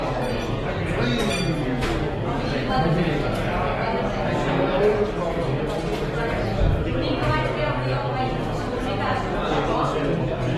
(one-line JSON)
{"title": "SBG, Bar Restaurante Caribe - Jueves", "date": "2011-08-21 14:30:00", "description": "Los jueves hay paella en el menu del Bar Caribe, lo que seguramente tenga algo que ver con que ese día de la semana solamos encontrar el restaurante repleto.", "latitude": "41.98", "longitude": "2.17", "altitude": "866", "timezone": "Europe/Madrid"}